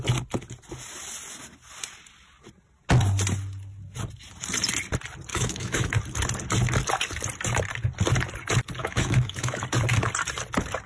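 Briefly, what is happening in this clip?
Slime being squeezed, poked and pressed by hand, giving dense runs of sticky clicks, pops and squelches. The texture changes abruptly a few times as one batch of slime gives way to another.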